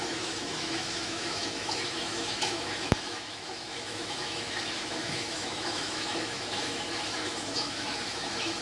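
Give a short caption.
Steady splash and trickle of water in a large home aquarium, the surface kept moving by the circulating water, with a few short sharp clicks.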